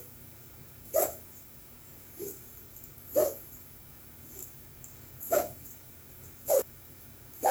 Sound effects > Objects / House appliances
Low pitched swishes.